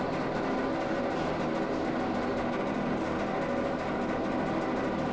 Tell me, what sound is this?
Sound effects > Objects / House appliances
Faulty Bathroom Fan
Recording of a faulty, rattling bathroom fan.
fan, bathroom, faulty, motor, rattle